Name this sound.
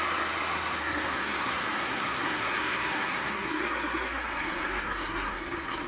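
marine diesel engine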